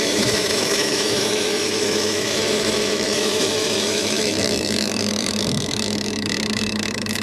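Evinrude E-TEC 150 two-stroke outboard running steadily at slow trolling speed, with wash from the boat's wake. Near the end a rapid ratcheting clicking starts from a big-game reel's clicker.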